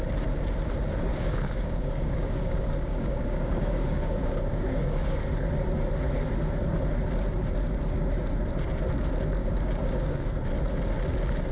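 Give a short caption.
Steady wind rumble on the microphone of a camera riding on a bicycle descending a paved road, mixed with the rolling noise of the tyres on asphalt.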